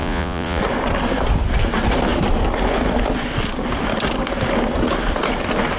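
Mountain bike riding over a dirt and grass trail: steady tyre noise with a low rumble, and the bike rattling and knocking over bumps, the sharpest knocks about one and a half, two and a half, three and a half and five seconds in.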